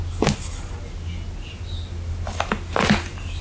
Footsteps on the old wooden floor
I never realized how weird my floor sounds until I recorded this.
The shoewear I used was flipflops.
stairs, cracking, walk, footsteps, feet